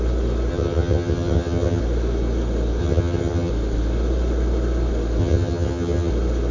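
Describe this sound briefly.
Genie S-40 boom lift's engine running steadily while the boom raises the basket.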